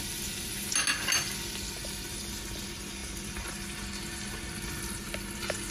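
Diced bacon sizzling in hot olive oil, a steady hiss as the fat starts to render. About half a second in there are three sharp knocks in quick succession.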